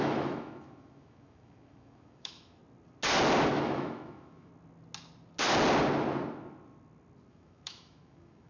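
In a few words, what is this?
rifle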